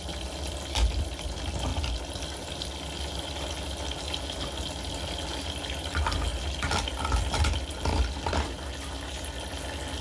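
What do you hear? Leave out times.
Water running and splashing in a toy plastic kitchen sink as a small cloth is rubbed and swished in the basin, with a few sharp clicks of plastic toy pieces.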